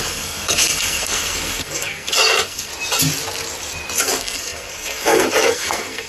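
A spoon scraping and knocking in a metal pot as a chopped winged bean, jackfruit seed and grated coconut mixture is stirred: a few short separate scrapes and taps with quiet gaps between.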